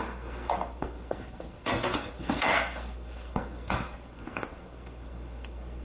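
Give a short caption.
Anodised aluminium scale bars and a track connector being slid together by hand on a wooden worktop.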